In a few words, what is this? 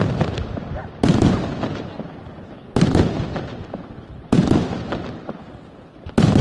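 fireworks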